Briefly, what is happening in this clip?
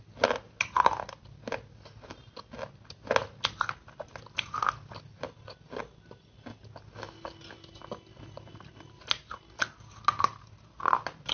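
A person biting and chewing hard, brittle pieces that have been soaked in water, close to the microphone.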